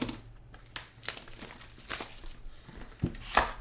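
Cardboard trading-card box being opened by hand: irregular scraping, tearing and tapping of the cardboard, with a sharper knock about three and a half seconds in.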